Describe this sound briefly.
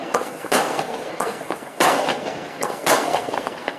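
Herlat Patriot launcher fireworks cake (knalpot) firing shot after shot.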